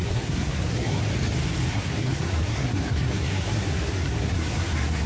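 Low, steady rumble of an approaching diesel-hauled passenger train.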